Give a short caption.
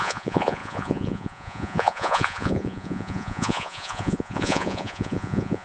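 Irregular knocks, rustles and light splashes from handling rod, line and a freshly caught crappie aboard a kayak.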